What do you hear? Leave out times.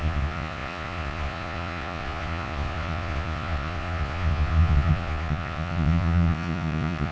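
Wind buffeting the microphone in irregular gusts of low rumble, over a steady background hum.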